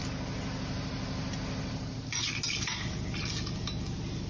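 Whole spices tipped into hot oil in a steel pressure cooker, then a metal slotted spoon stirring them and clinking against the pot a few times about halfway through, over a steady low hum.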